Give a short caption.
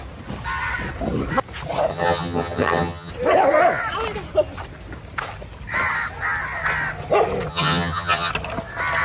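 Animal calls in many short, separate bursts throughout, sounding like birds cawing, with a dog now and then and people's voices in the background.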